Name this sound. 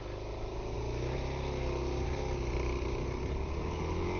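motorcycle engine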